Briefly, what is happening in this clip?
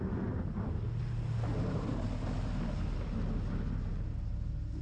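Ford Super Duty pickup with a V-plow driving past close by, its engine running as the steel blade scrapes along the pavement and pushes heavy wet snow.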